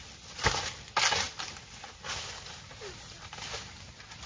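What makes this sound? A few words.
chicken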